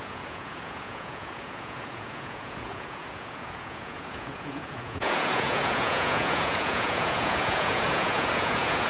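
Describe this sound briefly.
Steady rain falling, an even hiss.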